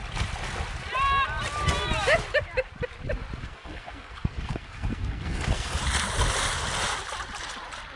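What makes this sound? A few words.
water splashing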